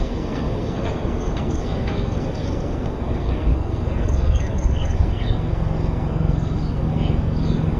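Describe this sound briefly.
Lagoon shore ambience: a steady low rush of wind and shallow water, with scattered high chirps of small birds.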